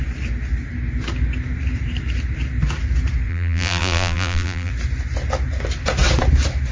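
Paper banknotes and paper envelopes rustling as bills are handled and slipped into an envelope, with a few sharper crinkles about halfway through and again near the end, over a low steady hum.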